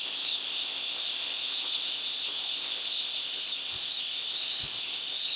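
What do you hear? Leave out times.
A shed full of day-old chicks peeping continuously, hundreds of high cheeps overlapping into one steady, dense chorus.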